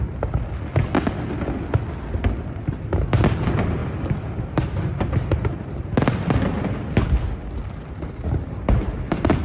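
Aerial firework shells bursting in an irregular string of sharp bangs, the loudest a second or more apart, over a continuous low rumble of further bursts.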